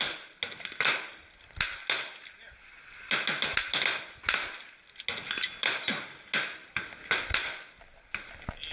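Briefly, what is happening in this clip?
Revolver and other gunfire on a shooting range.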